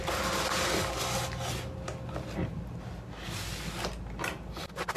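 Cardboard packaging being handled: an inner cardboard box slid out of the printed figure box and its flaps opened, a run of sliding and rustling with a few sharp clicks and crackles near the end.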